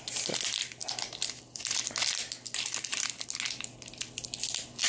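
Thin plastic and foil wrapper crinkling in the hands as a small toy packet is worked open. The crackles are irregular, with a louder one near the end.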